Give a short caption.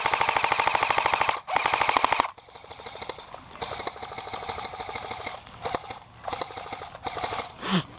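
Airsoft guns firing in rapid full-auto bursts, a fast even rattle of shots.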